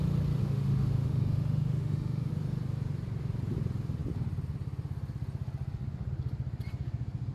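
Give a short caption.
Motorcycle taxi's engine running steadily, heard from the pillion seat with road and wind noise.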